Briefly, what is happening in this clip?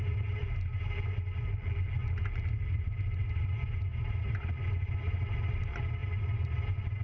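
Steady roar of wind buffeting a bike-mounted camera's microphone, mixed with tyre and road noise from a road bicycle descending at speed.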